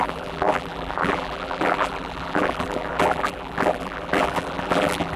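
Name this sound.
footsteps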